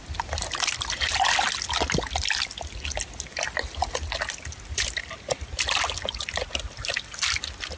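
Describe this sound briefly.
Bare hands digging and scooping through wet mud, giving faint, irregular squelching and scraping in short bursts.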